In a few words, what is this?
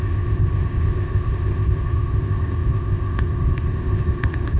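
car interior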